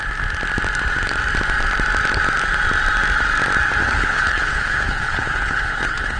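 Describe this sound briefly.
Ride-on triplex reel greens mower running at close range as it cuts, with a steady high whine over a low rumble and scattered light clicks.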